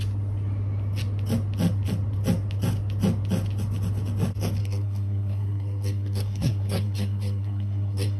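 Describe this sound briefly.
Graphite pencil scratching on canvas in quick short strokes that come in uneven bursts, over a steady low hum.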